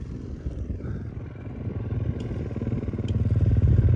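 A motorbike engine running with a low, evenly pulsing note, growing louder over the second half as it comes closer.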